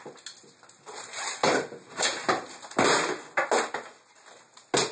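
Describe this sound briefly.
Wooden cabinet framing being struck with a bar and broken apart: about six loud whacks with cracking and splintering wood between them.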